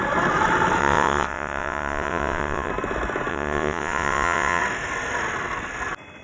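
Traxxas TRX-4 crawler's stock brushed electric motor and drivetrain whining, the pitch rising and falling with the throttle. The sound changes abruptly twice, dropping quieter near the end.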